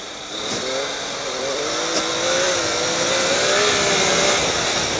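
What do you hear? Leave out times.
Triumph Tiger 800 XCx's three-cylinder engine pulling as the bike accelerates on a gravel road, over a steady rush of wind and tyre noise.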